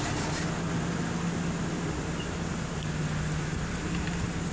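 A steady low hum over a background hiss, with a faint click about three seconds in.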